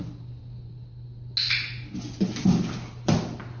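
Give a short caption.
A dog's paws knocking on a plastic tub used as a training platform.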